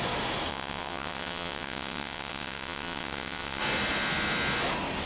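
Steady mechanical din of a garment factory floor, industrial sewing machines and fans running together. From about half a second in until near the end it turns brighter and hissier, with a faint steady whine on top.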